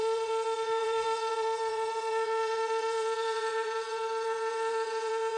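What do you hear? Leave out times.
Sterling M-10 dual-tone (8/16-port) outdoor warning siren sounding its steady alert signal at full speed, holding two tones an octave apart without rising or falling.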